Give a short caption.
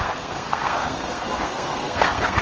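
Police helicopter running with a steady high turbine whine.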